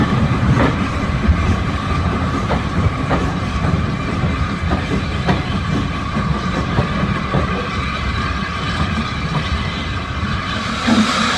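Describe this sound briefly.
Small steam tank locomotive working towards the listener: steam hissing.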